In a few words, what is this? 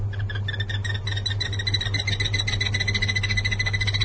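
barbet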